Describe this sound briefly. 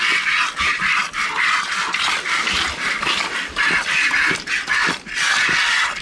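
A goat being milked by hand: repeated short squirts of milk hissing into a pail.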